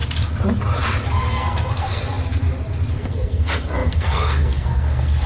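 Handling noise from a handheld phone being moved about over rock: a steady low rumble with a few scattered clicks and knocks.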